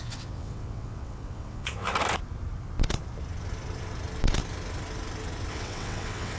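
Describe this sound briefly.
Reel-to-reel tape recorder's piano-key controls clicking and clunking as they are pressed, over a steady low hum.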